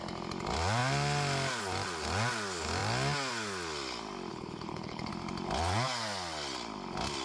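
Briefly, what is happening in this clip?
Chainsaw engine running throughout, idling between revs, while cutting up branches for firewood. Its pitch climbs and falls with each throttle blip.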